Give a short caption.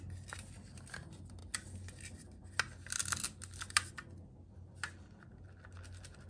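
Hands handling hollow plastic toys: scattered plastic clicks, taps and scrapes. Several louder stretches of rattling and rustling come in between.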